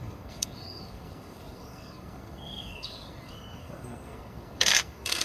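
Birds chirping with short high chirps that arch up and down, then two loud, harsh noisy bursts about half a second apart near the end.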